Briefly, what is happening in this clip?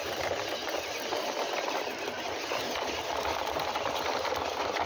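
A toy RC dump truck's small electric motor and gearbox running steadily as it drives over river stones.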